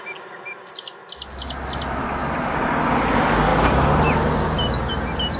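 Small birds chirping in short, scattered calls over a soft rushing background that swells and then fades. A few light clicks come about half a second in.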